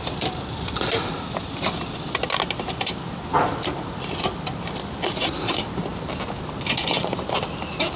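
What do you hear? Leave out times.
Pieces of aluminium foil tape being handled, torn and pressed around foam pipe insulation.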